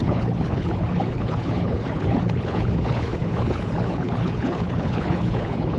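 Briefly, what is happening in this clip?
Kayak on open water: wind buffeting the microphone and water splashing against the hull.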